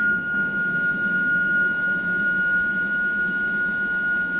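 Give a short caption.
Experimental ambient soundtrack: a steady, high pure tone held over a low drone.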